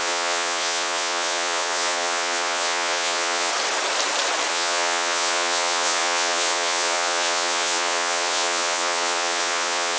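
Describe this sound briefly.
Steady heavy rain falling on leafy trees, an even hiss with no gaps.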